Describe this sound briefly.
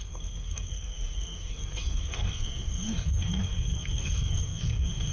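Steady high-pitched insect chorus, a continuous shrill buzz, with a few sharp clicks scattered through it.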